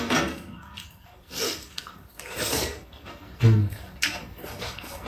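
Eating sounds at a meal: spoons and forks clicking and clinking against bowls and a metal tray, with wet slurping and chewing of noodles. A short voiced grunt or hum just under three and a half seconds in is the loudest sound.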